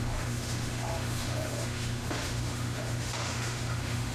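Steady low hum and hiss of room noise, with two sharp clicks about two and three seconds in as a hanging planter is hooked up.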